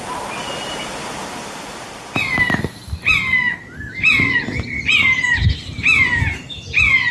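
Common buzzard giving its mewing call: a series of short, falling calls repeated about once a second, starting about two and a half seconds in after faint hiss. A few low thumps sound beneath the calls.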